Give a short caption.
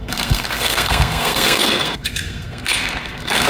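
Clear plastic bag of assembly bolts being handled and crinkled.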